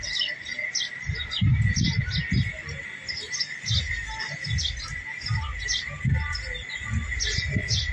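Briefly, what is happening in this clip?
Small birds chirping in quick, repeated short notes, over a steady thin high tone.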